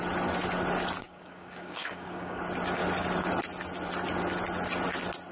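Crinkling, rustling and clicking of mail packaging being handled and pulled open by hand, broken into short choppy stretches by several abrupt cuts.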